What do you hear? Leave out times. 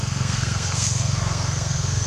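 Outdoor background sound.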